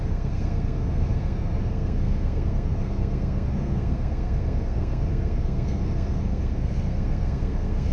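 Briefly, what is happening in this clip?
City bus idling while stopped in traffic, a steady low rumble heard from the front of the passenger cabin.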